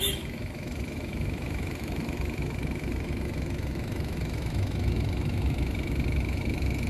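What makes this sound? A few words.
vehicle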